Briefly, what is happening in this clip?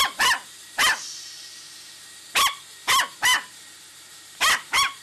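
Puppy barking in short, sharp, high barks.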